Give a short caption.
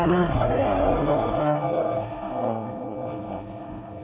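BMW 325i race car's straight-six engine: the pitch falls and rises as the driver brakes and changes down into a bend.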